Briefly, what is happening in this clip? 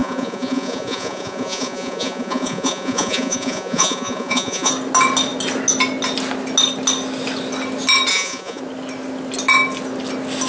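Metal forks and spoons clinking and scraping against ceramic plates and bowls as people eat, in irregular clinks through the whole stretch, over a steady low hum.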